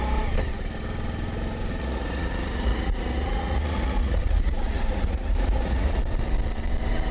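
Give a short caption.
Motorcycle being ridden with its engine running, heard from the rider's seat.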